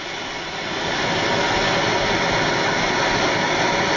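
MAP-Pro gas torch burning with a steady hiss, its flame held on an asphalt roofing shingle.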